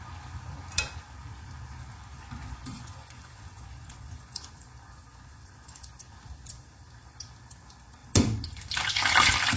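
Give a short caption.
Batter-coated sausages deep-frying in hot oil: a steady sizzle with scattered clicks and knocks.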